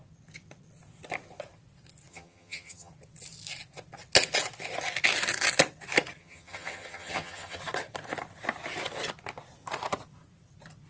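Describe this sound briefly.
Cardboard box and clear plastic blister packaging of a small diecast model car being opened and handled.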